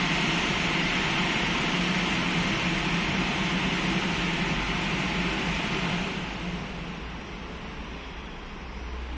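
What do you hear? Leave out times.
Tunnel car wash machinery running steadily as a car is conveyed out of the exit: a loud, even rushing noise over a low hum.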